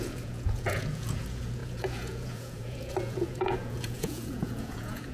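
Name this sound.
knife chopping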